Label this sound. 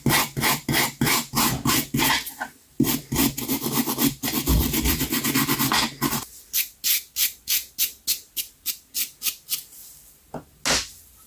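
wire brush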